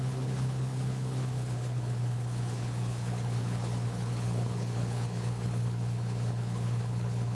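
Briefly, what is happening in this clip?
Motor launch's engine running steadily at cruising speed over water and wind noise.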